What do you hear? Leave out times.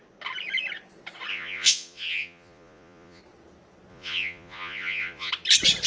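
Several pet budgerigars chirping, chattering and squawking in quick, repeated short calls.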